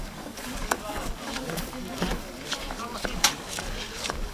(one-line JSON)
{"title": "Trakai Historical National Park, Trakai, Lithuania - Boats", "date": "2011-08-06 10:09:00", "latitude": "54.65", "longitude": "24.93", "altitude": "145", "timezone": "Europe/Vilnius"}